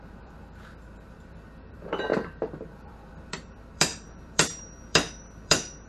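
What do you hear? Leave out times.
Square steel tubing being banged to drive a tacked-in insert piece home: some scraping of the metal.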